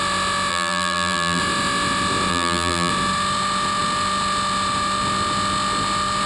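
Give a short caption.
Trex 450-clone RC helicopter in flight, heard from a camera mounted on its airframe: a steady, high motor and gear whine over the rush of the rotor, its pitch dipping slightly now and then as the helicopter manoeuvres.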